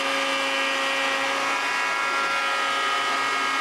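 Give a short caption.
Wood router on a homemade CNC machine running steadily as it cuts a wooden guitar body, together with a shop vacuum clearing the chips from the cut.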